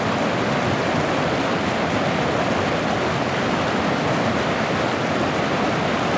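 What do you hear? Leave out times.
Swift stream running high after rain, rushing over granite boulders in a steady, loud white-water roar without a break.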